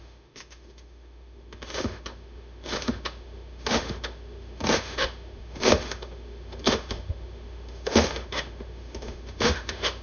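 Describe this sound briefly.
Kitchen knife slicing green peppers into thin strips on a plastic cutting board.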